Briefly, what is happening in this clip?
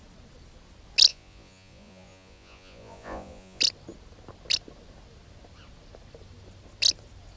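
House martins at a mud nest: eight short, sharp, dry high sounds at irregular intervals.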